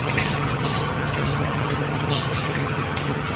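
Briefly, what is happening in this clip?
Chewing with soft wet mouth sounds, and the crinkling and tearing of chocolate-bar wrappers, heard as scattered faint crackles. Under it all runs a steady low hum.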